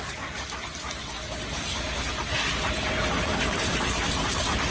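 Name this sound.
dog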